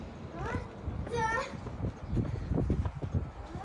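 A child's high-pitched wordless calls: short, bending squeals about a second in, again a moment later, and once more near the end, over low rumbling noise.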